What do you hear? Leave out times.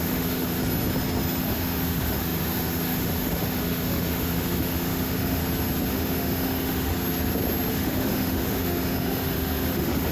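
Tow boat's engine running steadily at constant speed, with the rush of water from the wake behind it.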